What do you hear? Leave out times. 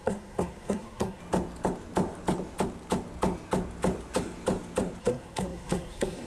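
Chinese cleaver chopping lettuce on a cutting board.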